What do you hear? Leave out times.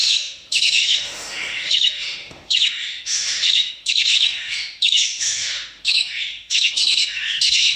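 Young budgerigars chirping and chattering in fast, high bouts.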